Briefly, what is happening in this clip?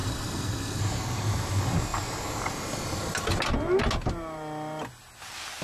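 Power sliding side door of a Dodge Grand Caravan closing by its motor: a click.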